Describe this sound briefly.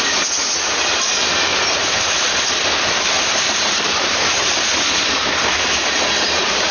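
Freight cars (tank cars and covered hoppers) rolling past at speed close by: the steady, loud noise of steel wheels running on the rails.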